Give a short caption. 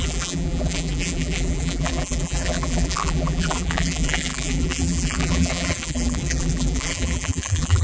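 Raccoons chewing and crunching dry kibble, faint, with irregular small clicks and crackles as they eat and paw at the food in metal bowls.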